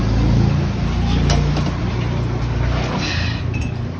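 Bowls, pots and spoons clinking as noodle soup is dished up at a boat kitchen, with one sharp clink near the end, over a low steady rumble.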